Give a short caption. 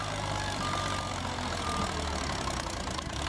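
Cockshutt 40 tractor's six-cylinder engine working hard while pulling a weight-transfer sled, running steadily with its pitch slowly dropping as the load pulls it down.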